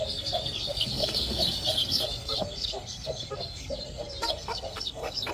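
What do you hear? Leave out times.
A brood of newly hatched chicks cheeping without pause, many short high peeps falling in pitch and overlapping, with a hen clucking rapidly underneath.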